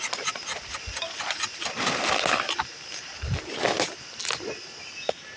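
Rubber tapping knife shaving bark along the tapping cut of a rubber tree: a rasping scrape, then several sharp clicks as the dried latex strip is pulled from the groove.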